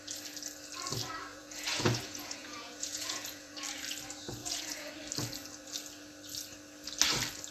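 Spatula stirring saucy pasta in a frying pan: wet, squelching stirring with irregular knocks of the spatula against the pan, the loudest about one and a half seconds in. A faint steady hum runs underneath.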